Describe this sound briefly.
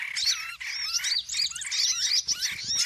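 Bird-lure call recording: a dense chorus of many small birds chirping and trilling over one another, without a break.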